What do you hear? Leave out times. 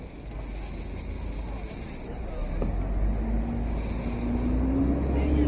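City street sounds: a motor vehicle hums past.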